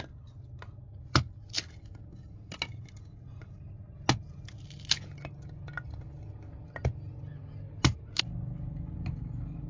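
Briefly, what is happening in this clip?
Small hand axe splitting dry firewood into kindling.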